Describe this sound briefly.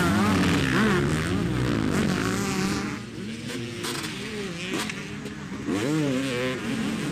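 Motocross bikes revving hard on a dirt track, engine pitch rising and falling again and again as the riders work the throttle.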